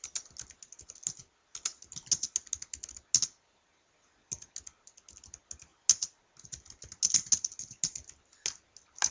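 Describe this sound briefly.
Typing on a keyboard.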